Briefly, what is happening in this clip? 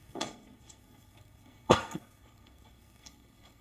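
A few sharp metallic clicks and knocks of a nut and hand tools being handled.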